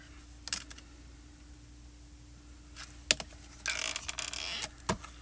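Light clicks and taps from a hinged stamp positioning tool as its clear lid is closed down onto a photopolymer stamp, with a brief scratchy rustle of hands on paper near the middle. The clicks are scattered and faint.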